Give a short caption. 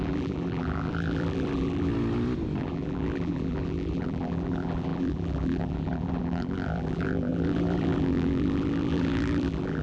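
Dirt bike engine under hard off-road riding, its pitch rising and falling constantly as the throttle is worked and gears change.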